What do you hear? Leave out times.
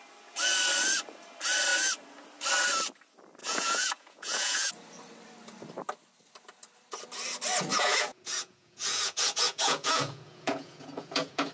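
Cordless drill running into pine boards.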